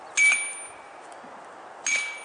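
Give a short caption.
Sledgehammer striking the top of a metal fence-post sleeve, driving it into the ground.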